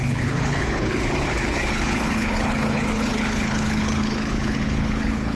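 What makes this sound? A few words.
vehicle engine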